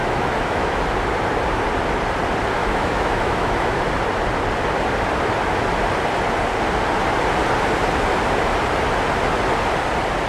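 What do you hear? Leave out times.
Steady hiss-like noise, even and unbroken, with no speech or other distinct events.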